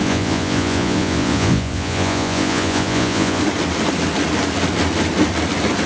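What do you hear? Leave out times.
Plastic film pre-washer tank running: a steady motor hum under a continuous wash of churning water.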